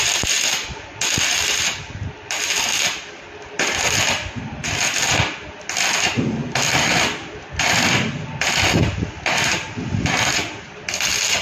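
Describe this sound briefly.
Stick (arc) welding a joint in steel bar stock, a firm weld after tacking.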